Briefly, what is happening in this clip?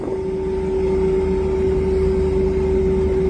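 Boat engine running steadily, a constant hum at one pitch over low rumble, with wind on the microphone.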